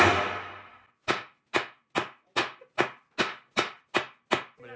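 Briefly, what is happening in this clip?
Sledgehammer striking the steel hull of an FV4005 tank.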